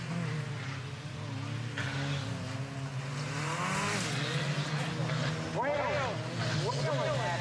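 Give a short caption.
Several compact pickup truck race engines running and revving hard around a track, their engine note rising and falling over and over as they accelerate and lift off.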